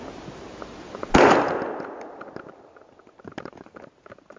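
20-gauge Franchi Affinity semi-automatic shotgun fired at a squirrel in the treetops, one shot about a second in, its blast echoing off through the woods. A second shot comes right at the very end.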